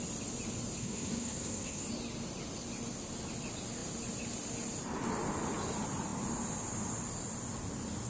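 Steady, high-pitched shrill of insects calling outdoors. About halfway through, a soft rushing noise swells underneath.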